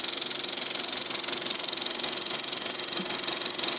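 Film projector mechanism running: a rapid, even, steady clatter from the film transport and sprockets as film runs through the projector.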